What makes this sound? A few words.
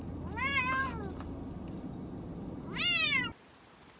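cat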